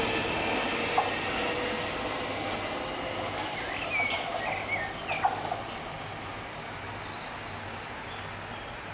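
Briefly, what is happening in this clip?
London Underground Northern line train running out of the station, its rumble and whine fading steadily away.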